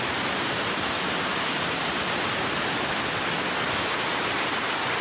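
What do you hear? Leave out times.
Steady rush of a mountain creek over rocks.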